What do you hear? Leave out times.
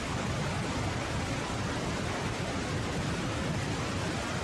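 Forest stream flowing: a steady, unbroken wash of running water with a deep rumble underneath.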